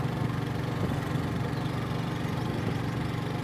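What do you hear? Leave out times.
Motorcycle engine running steadily while being ridden along a rough road.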